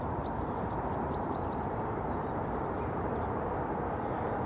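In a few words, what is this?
traffic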